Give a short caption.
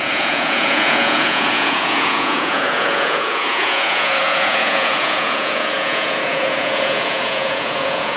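Diesel buses running past: first a Volvo single-deck bus pulling away and driving off, its engine and tyres with a steady whine.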